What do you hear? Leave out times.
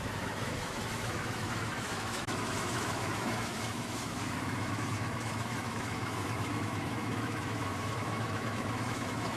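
SHERP amphibious ATV's diesel engine running steadily as it pulls a towed load to shore.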